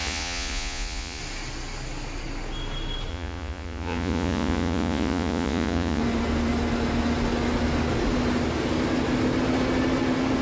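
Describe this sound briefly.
Ashok Leyland AC sleeper bus running, heard from the driver's cabin as a steady hum.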